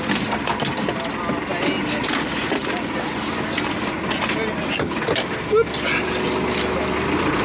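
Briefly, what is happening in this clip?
Scallop shells clacking against each other and against a metal measuring gauge as they are counted into a box, in scattered sharp knocks. Under them runs a steady boat engine hum, with muffled voices.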